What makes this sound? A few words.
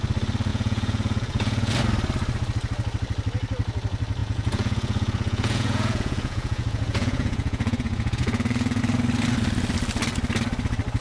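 ATV engine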